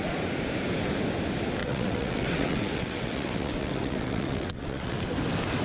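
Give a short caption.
Surf washing in and out over the sand at the water's edge, a steady loud rush, with wind buffeting the microphone.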